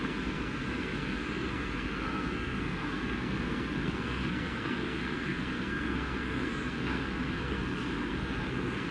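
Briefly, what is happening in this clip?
Steady low background rumble that holds evenly throughout.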